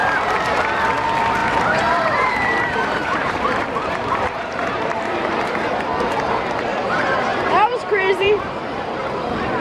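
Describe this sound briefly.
Grandstand crowd cheering and shouting.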